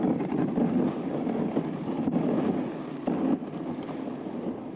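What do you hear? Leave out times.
Rumbling noise of a dog sled gliding over snow: the runners scraping along the trail, with wind buffeting the camcorder's microphone.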